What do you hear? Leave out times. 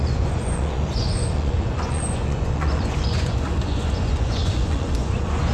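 Dressage horse trotting on soft sand arena footing, the hoofbeats dull and faint over a steady low rumble, with a few faint bird chirps.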